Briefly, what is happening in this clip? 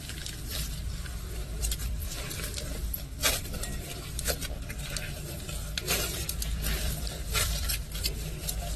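Blue slime with foam beads being kneaded and stretched by hand: a faint, irregular crackle of small clicks and pops.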